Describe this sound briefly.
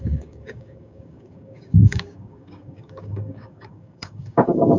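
Irregular clicks, taps and scrapes of a screwdriver prying metal staples out of the stapled end of a cardboard shipping tube, with a few sharper knocks among them.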